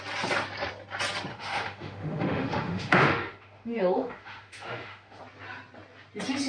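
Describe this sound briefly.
Indistinct talk mixed with a long run of rustling and clattering handling noise, over a low steady hum.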